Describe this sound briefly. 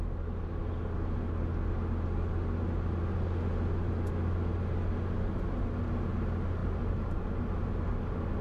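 Steady low road and engine noise of a car cruising at speed, heard from inside the cabin, with a few faint brief clicks.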